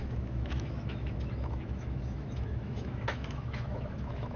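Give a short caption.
A steady low motor drone with several even tones, and scattered light knocks and clicks over it.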